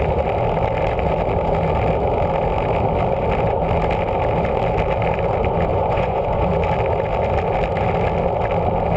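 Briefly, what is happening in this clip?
Steady rushing wind noise on a bike-mounted camera's microphone, with road and tyre rumble underneath, from a road bicycle ridden at speed.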